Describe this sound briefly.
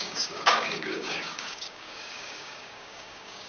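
Pencil lead scratching across drawing paper in short, irregular strokes as curves are sketched.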